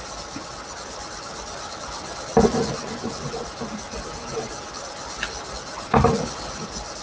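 Hair straightener being handled and pulled through hair: a faint rubbing, with two short clacks, about two and a half and six seconds in.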